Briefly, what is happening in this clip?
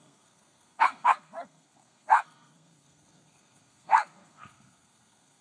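Dog giving single sharp barks, about ten in all.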